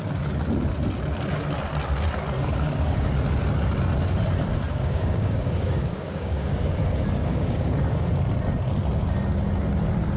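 A vehicle engine running steadily.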